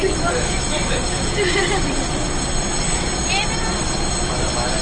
Changhua City, Changhua County - Inside the train compartment
Inside the train compartment, The train arrived, Station message broadcast
Binaural recordings, Sony PCM D100+ Soundman OKM II
Changhua County, Taiwan, 17 February 2018, ~09:00